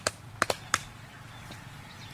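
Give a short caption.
Sharp wooden knocks of a piece of wood pounding a stake into the ground.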